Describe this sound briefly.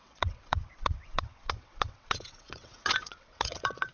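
Kindling being split on a wooden chopping round, a blade driven through the wood by a wooden baton.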